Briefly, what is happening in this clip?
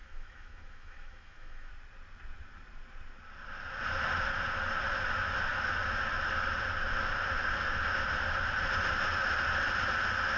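Wind buffeting the microphone of a bicycle-mounted action camera while riding, a continuous low rumble.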